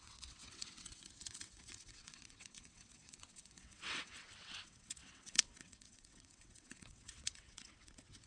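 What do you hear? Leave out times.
Small kindling fire crackling and popping as it catches, with sharp snaps here and there.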